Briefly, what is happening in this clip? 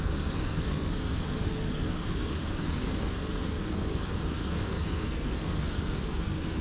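Compressed-air paint spray gun with a gravity-feed cup hissing as it sprays paint onto a car door.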